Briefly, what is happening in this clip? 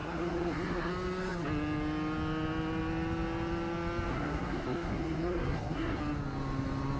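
Two-stroke motorcycle engine under way.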